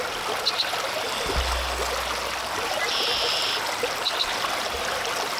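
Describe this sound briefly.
Outdoor pond ambience.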